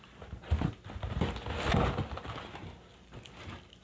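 Cardboard box and crumpled packing paper being rummaged through and a glass bottle pulled out, with scattered rustles and knocks; the loudest is a single thump about one and a half seconds in.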